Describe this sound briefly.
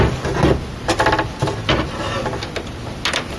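Irregular light clicks and taps as an ASUS Rampage V Extreme X99 motherboard is lowered into a metal PC case and nudged into place over its standoffs.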